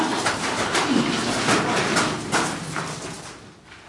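Stage sword fight against a round shield: an irregular run of knocks, clatters and scuffling, tailing off near the end.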